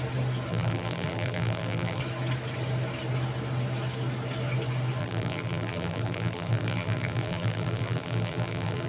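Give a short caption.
Chicken pieces deep-frying in a wok of hot oil, sizzling and bubbling steadily, with a few clicks of metal tongs against the wok. A constant low hum runs underneath.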